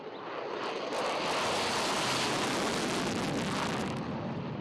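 F-16 fighter jet taking off on afterburner: loud rushing jet-engine noise that swells over about the first second and a half, holds, then fades away near the end.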